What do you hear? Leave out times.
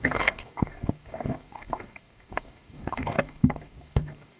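Catfish bumping and mouthing an underwater camera housing.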